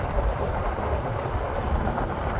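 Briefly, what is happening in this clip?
4x4 vehicle driving down a rough dirt road: steady tyre and gravel noise over a low rumble, with wind on the microphone and scattered small knocks and rattles.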